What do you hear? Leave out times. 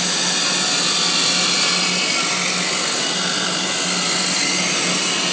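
Glass edge grinding machine running, its grinding wheel working the edge of a glass piece with a steady high grinding noise over a motor hum.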